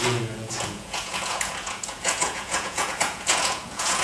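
Hands handling a tablet's box and packaging, making irregular clicks and short rustles.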